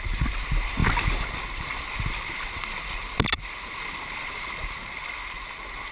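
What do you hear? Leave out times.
Whitewater rushing steadily around an inflatable kayak running rapids, with scattered paddle splashes and knocks on the hull.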